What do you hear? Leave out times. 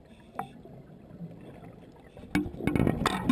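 Scuba diver's regulator heard through an underwater camera housing: a hiss on each inhale and a long bubbling rush on each exhale. Several sharp clicks and knocks come in between.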